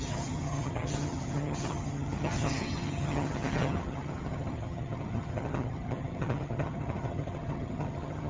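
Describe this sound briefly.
Interior of a JR 203 series electric train's motor car.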